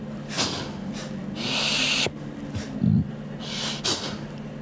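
A person breathing hard, with loud hissing breaths about once a second and a short low snort about three seconds in.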